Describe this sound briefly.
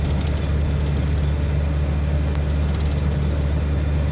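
Steady engine drone and tyre noise heard from inside a moving car's cabin, a strong low hum with a few faint knocks over the rough road surface.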